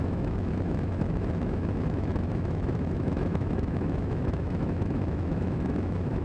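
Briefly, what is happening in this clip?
Steady low rumble of a jet airliner's cabin during the climb after take-off: engine and airflow noise heard from inside at a window seat.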